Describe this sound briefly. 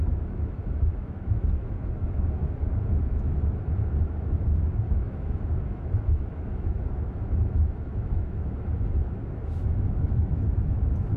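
Road and tyre noise inside the cabin of a Jaguar I-Pace electric car cruising down a street: a steady low rumble with no engine note, and a few faint clicks.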